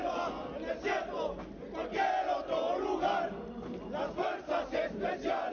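A column of Mexican army soldiers shouting a marching chant in unison: many men's voices together, loud throughout.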